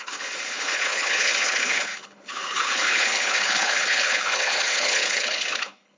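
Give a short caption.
Bowl gouge cutting the inside of a spinning bowl of wet green cherry wood on a lathe, peeling off long shavings: a few light taps.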